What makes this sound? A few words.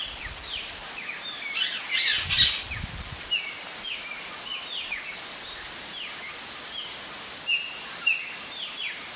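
birds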